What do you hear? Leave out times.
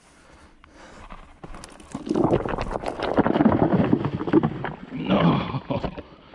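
Loose riverbank rocks clattering and knocking underfoot as someone scrambles down a rocky bank.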